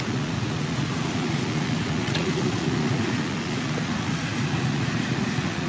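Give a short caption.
Steady low rumbling background noise with a few faint ticks.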